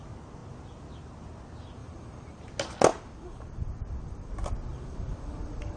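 Skateboard ollie on asphalt: the tail pops and the board lands with a second, louder clack about three seconds in. Then the wheels roll on the asphalt, with another light clack of the board a little later and one near the end.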